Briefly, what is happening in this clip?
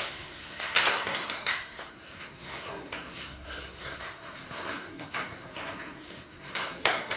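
A sheet of paper being handled, pressed and rubbed on a spray-painted board, making a run of short crinkling and scraping sounds.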